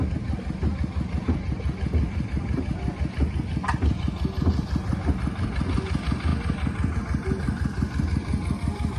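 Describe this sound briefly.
An engine running steadily at idle, a low, even rumble.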